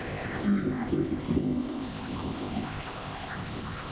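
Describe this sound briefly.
Riding a motorcycle on a wet road: a steady rush of wind and tyre noise.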